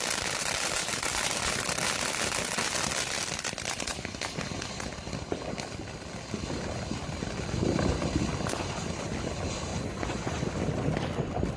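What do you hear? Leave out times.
Highballin ground fountain firework spraying sparks: a steady hiss with crackling throughout.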